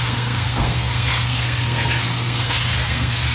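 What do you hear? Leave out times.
Food sizzling in a hot frying pan, with a few short clicks and taps scattered through, over a steady low hum.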